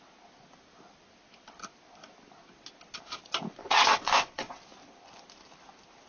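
Metal pliers clicking and clacking as they are taken off the steel-braided brake line fitting: a few light ticks, then two sharp metallic clacks about three and a half seconds in, a quarter second apart.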